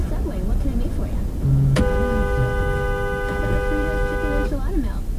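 Two-tone car horn held for almost three seconds, starting about one and a half seconds in, over steady road noise inside a moving car: a horn blast at a Jeep that has cut in.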